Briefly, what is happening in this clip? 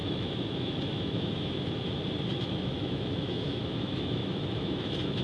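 Cabin noise of an Embraer E-Jet airliner climbing just after takeoff: its turbofan engines and the airflow make a steady low rumble with a thin, constant high whine above it.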